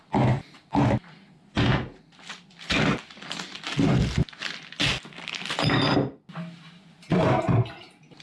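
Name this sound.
thuds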